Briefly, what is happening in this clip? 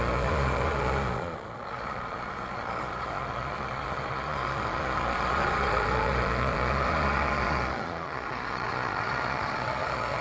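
A John Deere 8400T track tractor's six-cylinder diesel engine running.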